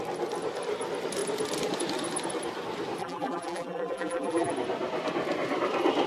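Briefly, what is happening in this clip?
LGB garden-scale model train running on its track, the wheels making a quick rhythmic clatter with a motor hum underneath.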